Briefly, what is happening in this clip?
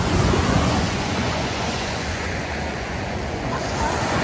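Ocean surf washing onto the beach, with wind on the microphone.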